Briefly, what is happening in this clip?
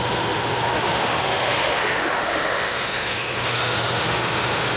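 Two-component spray foam gun hissing steadily as insulation foam is sprayed into the wall cavities, over a steady mechanical hum from the spray rig.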